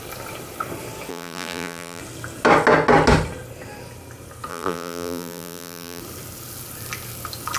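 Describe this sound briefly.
Donuts deep-frying in a pot of hot oil, a soft steady bubbling with scattered small crackles and ticks.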